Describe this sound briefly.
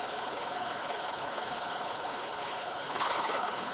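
Milling machine spindle running while an indexable face mill with triangular TPG inserts cuts 6061 aluminium blocks in a vise: a steady mechanical hum with the noise of the cut.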